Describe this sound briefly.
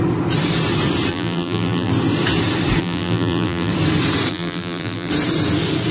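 Beef steaks sizzling on a teppanyaki iron griddle.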